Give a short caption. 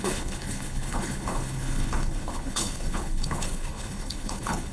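A ladle stirring mashed dal into radish sambar in a metal pan: wet stirring with scattered clinks and scrapes of the ladle against the pan.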